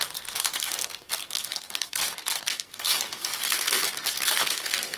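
Thin clear plastic bag crinkling and rustling with dense crackles as it is pulled and worked back over a tray of cards.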